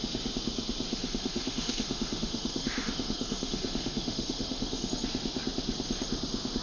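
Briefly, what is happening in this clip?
Steady outdoor background noise: a constant low rumble under a high hiss, with a few faint ticks.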